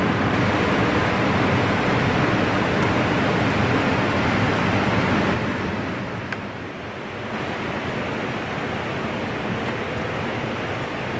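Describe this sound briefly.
Steady rushing of a rocky stream's water.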